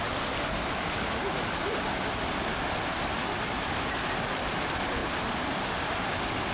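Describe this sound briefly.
Small river waterfall pouring over rock into a pool: a steady, even rush of falling water.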